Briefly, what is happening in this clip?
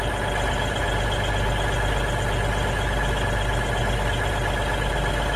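Class 220 Voyager's underfloor Cummins QSK19 diesel engine idling steadily, a low drone with a steady high whine over it, heard close up at the underframe grille.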